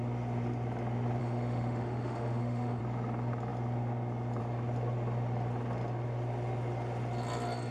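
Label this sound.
table saw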